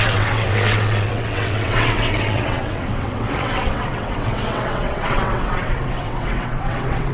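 Supermarine Spitfire Mk Vc's Rolls-Royce Merlin V12 engine and propeller droning steadily in a display pass overhead, its note rising toward the end.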